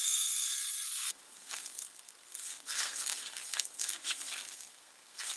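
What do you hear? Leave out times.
Bandsaw blade running through a wooden block, a steady high hiss with a faint whine.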